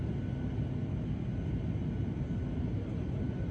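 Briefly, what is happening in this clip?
Steady jet engine and airflow noise heard inside an airliner's cabin in flight, a constant low rush with a faint steady whine above it.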